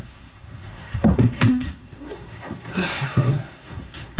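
Scattered knocks and clacks of hand work in a small room: a cluster of sharp ones just over a second in and two strong ones near the end, with a short breathy stretch around three seconds.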